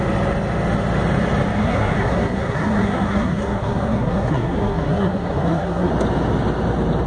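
Steady engine and road noise of a vehicle driving along a highway, heard from inside the cab, with a low engine hum that fades about halfway through.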